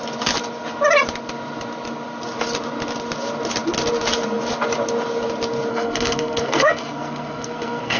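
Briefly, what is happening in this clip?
Hands salting and rubbing a raw flank steak in an aluminium baking tray: small clicks and scrapes of salt and meat on the metal over a steady electrical hum.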